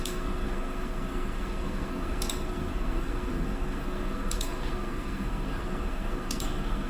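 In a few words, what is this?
computer mouse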